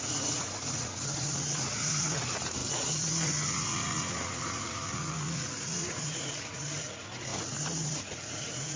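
Petrol brush cutter with nylon trimmer line running and cutting grass. The engine note swells and drops back about once a second as it is swung through the grass, under a high hiss that pulses with each sweep.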